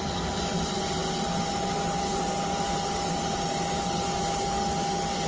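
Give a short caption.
Steady, loud whine of a running aircraft turbine on the apron, a constant high tone over a continuous rushing noise, with no change in pitch.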